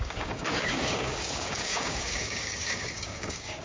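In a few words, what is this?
vermiculite pouring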